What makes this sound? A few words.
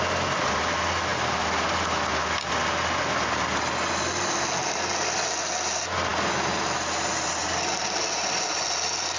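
wood lathe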